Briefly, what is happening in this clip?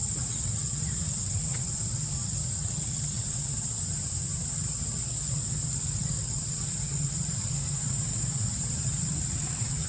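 Steady, high-pitched chorus of insects with a constant low rumble underneath.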